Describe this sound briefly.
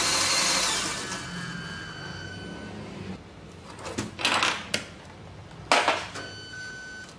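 The small electric motors of a LEGO Technic model converted to RC, a 370-size DC drive motor and an SG90 steering servo, worked from a transmitter. There is a quick string of short buzzing blips.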